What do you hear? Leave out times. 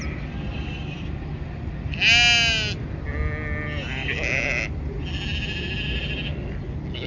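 A flock of sheep bleating.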